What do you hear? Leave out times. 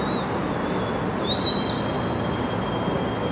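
Thin, high-pitched animal calls over a steady background noise.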